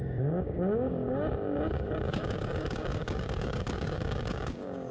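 Car engine revving up through quick successive gear changes, then running hard with a rapid train of sharp crackles for a couple of seconds. Near the end the sound drops off suddenly and the revs fall away.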